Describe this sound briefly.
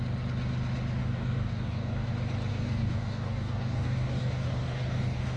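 Diesel-electric freight locomotives approaching with their engines running in a steady low drone that grows gradually louder as they near.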